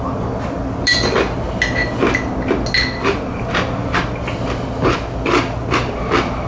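A metal fork clinks against a glass pickle jar a few times, ringing briefly, then a pickle is chewed in a steady rhythm of about two chews a second.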